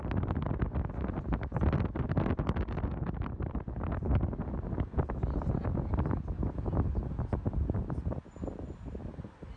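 Wind buffeting the microphone in a moving car, a loud irregular rumble over road noise, which drops off near the end.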